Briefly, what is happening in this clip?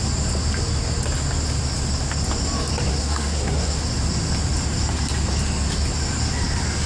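Crickets trilling steadily and high, with scattered single drips of rainwater falling from the trees.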